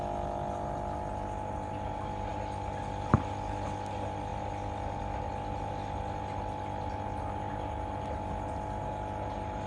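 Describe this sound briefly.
Aquarium aeration running steadily: an air pump humming and water bubbling from an air stone.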